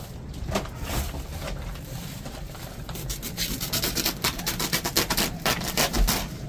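Short scraping and tapping strokes, sparse at first, then coming rapidly and irregularly, several a second, from about three seconds in.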